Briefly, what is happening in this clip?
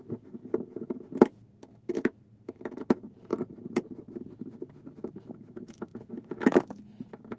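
Irregular clicks, taps and scraping of hands handling a plastic RV LP gas and carbon monoxide monitor as it is fitted into its wall opening and tightened down, over a steady low hum.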